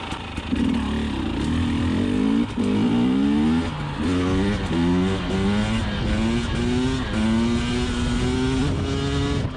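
KTM 300 XC TPI two-stroke dirt bike engine under way, its revs rising and dropping in quick repeated swells, then holding steadier near the end.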